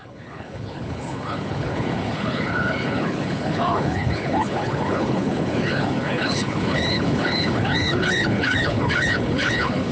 Boardwalk, Toronto, ON, Canada - WLD 2018: Woodbine Beach
Sunbathers, waves, etc, at Woodbine Beach, east Toronto.
18 July 2018, 15:07